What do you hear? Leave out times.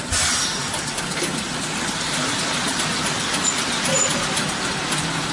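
Automatic piston filling and screw-capping machine running, with repeated sharp clicks and clatter.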